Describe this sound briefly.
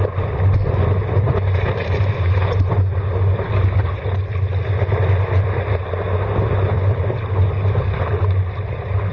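Water rushing and splashing along a stand-up paddleboard as it rides a small breaking wave, with steady low wind rumble on the microphone.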